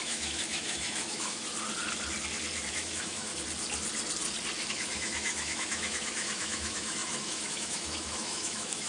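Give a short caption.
Manual toothbrush scrubbing teeth over a steady hiss of a bathroom tap running.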